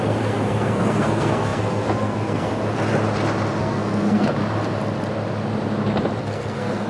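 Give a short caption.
Outboard-powered boats running at speed one after another, each a steady engine drone over rushing water and spray: a Boston Whaler's outboard.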